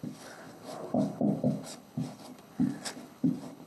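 Marker pen writing on a whiteboard: a string of short separate strokes starting about a second in.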